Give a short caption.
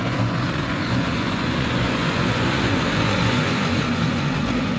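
A pack of Clone-class dirt oval racing karts running at race speed. Their small single-cylinder four-stroke engines blend into one steady multi-engine drone that swells a little a few times as the pack comes around.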